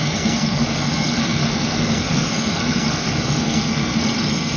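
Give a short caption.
A Saab 340's twin General Electric CT7 turboprop engines running on the ground, a steady propeller drone under several high whining tones.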